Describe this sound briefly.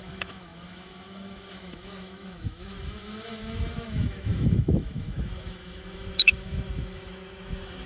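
Small camera drone's propellers humming, their pitch wavering up and down as it climbs and turns.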